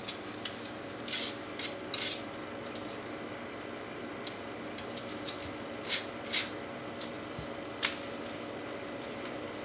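A dog pawing and shifting about on a tile floor: scattered light clicks and taps at irregular intervals, the sharpest about seven and a half seconds in.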